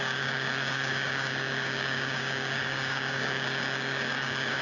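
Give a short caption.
Motorcycle engine running at a steady cruising speed on the highway, an even unchanging drone with steady rushing wind and road noise.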